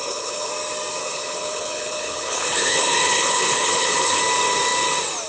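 Orfeld cordless stick vacuum's motor running with a steady whine. About two and a half seconds in it steps up in pitch and loudness, then winds down as it is switched off near the end.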